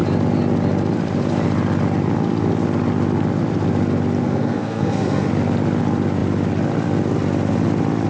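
A boat's engine running steadily: a low, even drone with an unchanging pitch, heard from on board.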